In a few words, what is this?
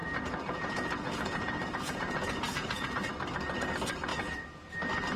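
excavator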